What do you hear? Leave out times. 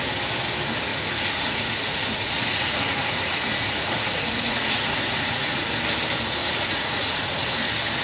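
Tomatoes sizzling in hot spiced oil in a pot on a gas burner.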